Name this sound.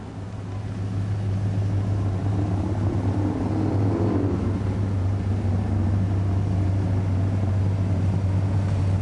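motorcycle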